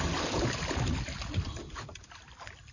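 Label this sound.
fish splashing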